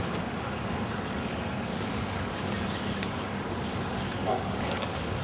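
Steady outdoor background hiss, with a few faint bird chirps about one and a half to two and a half seconds in.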